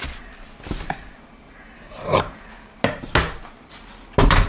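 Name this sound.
knife cutting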